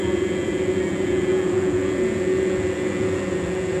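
A group of voices chanting the Andean Quechua word 'munay' together as one long held note. Several pitches sound at once as a steady drone.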